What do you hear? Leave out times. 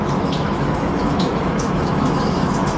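Kitchen tap running steadily into a sink while plates are washed.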